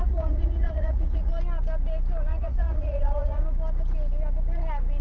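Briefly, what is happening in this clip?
Mostly speech: a fairly high-pitched voice talking almost without pause, over a steady low rumble from the car's idling engine.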